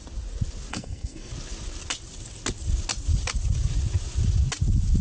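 Machete chopping into the husk of a green young coconut to cut it open: about seven sharp strikes at an uneven pace.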